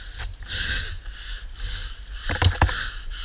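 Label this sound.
breathing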